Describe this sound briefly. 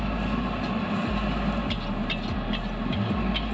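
Noodles stir-frying in a wok over a high gas flame: the steady roar of the burner and sizzle, with the metal spatula scraping and clanking against the wok.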